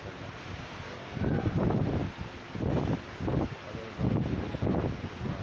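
A voice speaking a few short phrases aloud, read from a sheet of paper, over a steady background hiss.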